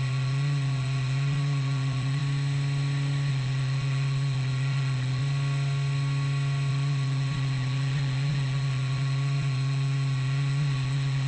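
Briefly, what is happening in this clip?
Skywalker 1900mm RC plane's electric motor and propeller in flight.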